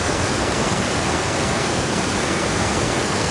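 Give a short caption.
River rapids and small falls rushing through a narrow rock gorge: a steady, loud rush of whitewater.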